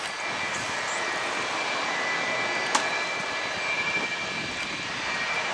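Boeing 777 airliner on final approach, its jet engines a steady, distant noise. A single sharp click about two and a half seconds in.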